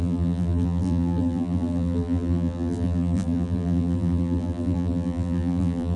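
Steady low rumble of an airliner's engines and rushing air heard inside the passenger cabin on descent, with a faint hum and a short falling tone about one and a half seconds in.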